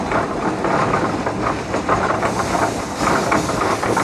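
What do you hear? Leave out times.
Steam traction engine running while being driven, with a steady, busy mechanical clatter from the engine and its gearing.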